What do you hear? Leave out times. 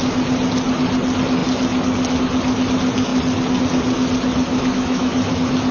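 Gentle rain: a steady, even hiss of rainfall. Underneath it runs a single steady low humming tone, a binaural frequency tone.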